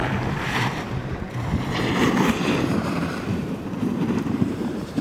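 Alpine snowboard edge carving on hard-packed snow: two loud scraping swishes, about half a second in and again from one and a half to two and a half seconds in, with wind buffeting the microphone.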